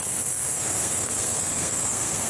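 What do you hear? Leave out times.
Insects chirring steadily in a high, even pitch.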